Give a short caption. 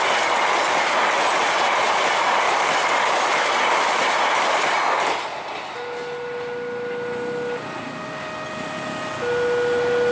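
Diesel-hauled passenger train running past over a level crossing.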